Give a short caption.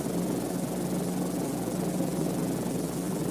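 Steady hiss with a low, even electrical hum underneath: the background noise of an old recording, with nothing else happening.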